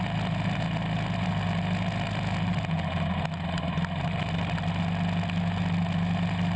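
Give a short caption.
KTM 350 EXC-F's single-cylinder four-stroke engine running steadily as the bike is ridden.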